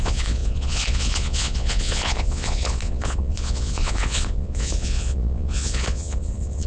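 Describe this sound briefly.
Paper cards and ephemera handled by hand.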